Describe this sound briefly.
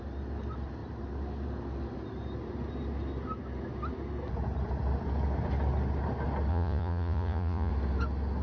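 Heavy diesel earthmoving machinery running steadily with a deep rumble.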